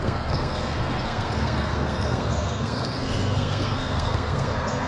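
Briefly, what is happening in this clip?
Basketballs bouncing on a gym floor, with repeated short high sneaker squeaks and a background hum of crowd voices.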